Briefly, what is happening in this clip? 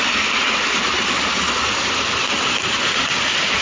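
Creek water flowing and a small waterfall splashing into a rocky pool, a steady rushing.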